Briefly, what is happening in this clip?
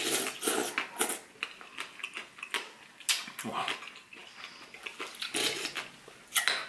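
Chopsticks and a ceramic soup spoon tapping and clinking against a ceramic ramen bowl, scattered irregular knocks, some leaving a short ringing tone, with eating sounds between them.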